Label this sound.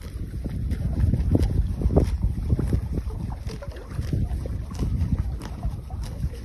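wind, horse grazing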